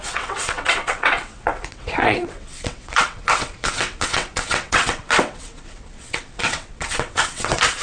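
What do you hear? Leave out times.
A tarot deck being handled and shuffled by hand: soft sliding rustles of the cards.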